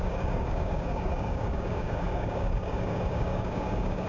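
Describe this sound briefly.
Yamaha YZF-R1M's crossplane inline-four engine running steadily at road speed, mixed with heavy wind and road noise.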